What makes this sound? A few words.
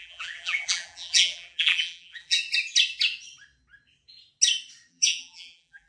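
songbird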